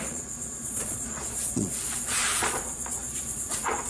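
Steady high-pitched chirring of crickets in a night-time insect chorus. Over it come a few short knocks and a brief rustle of handling noise, with the sharpest click near the end.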